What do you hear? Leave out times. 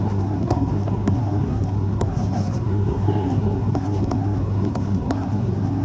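Stylus writing on a tablet screen, with faint irregular taps and scratches of the pen tip as letters are written. A steady low hum runs underneath.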